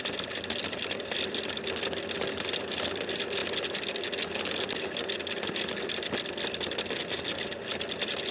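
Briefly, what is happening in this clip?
A buggy's engine running loud and steady during a ride.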